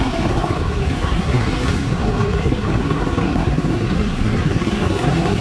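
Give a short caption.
Busy street traffic: motorcycle and car engines running in slow, crowded traffic, with people's voices around.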